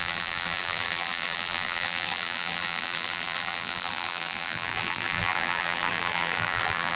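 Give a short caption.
Steady rushing hiss of outdoor background noise.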